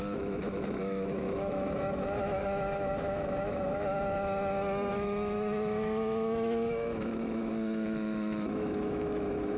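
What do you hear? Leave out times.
BMW S1000R inline-four motorcycle engine running at steady cruising revs over a constant rush of wind and road noise, its pitch slowly rising and falling with the throttle.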